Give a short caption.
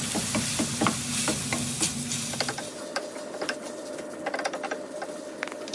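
Glass noodles and vegetables sizzling in a hot stainless steel pan, with scattered sharp clicks.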